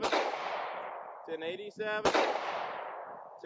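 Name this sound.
pistol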